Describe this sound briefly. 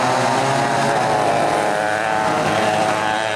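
Several vintage racing go-kart engines, modified McCulloch MC-49 two-strokes and flathead four-strokes, running hard together, their pitches gliding up and down as the karts pass and work through the corners.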